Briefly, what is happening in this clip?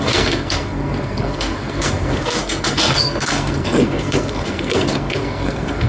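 Irregular light clicks and plastic rattles of hands working inside a split air conditioner's indoor unit, freeing the evaporator temperature sensor's wire, over a faint steady low hum.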